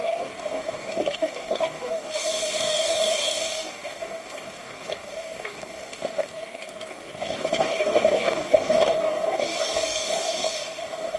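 Scuba diver breathing through a regulator underwater: two inhalations through the demand valve heard as hisses about two and nine seconds in, with exhaled bubbles rushing before them, over a steady low hum.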